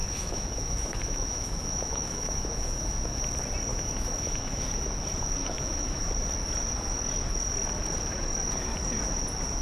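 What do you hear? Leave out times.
Crickets singing, a steady high-pitched trill, over a low rumble of city street noise.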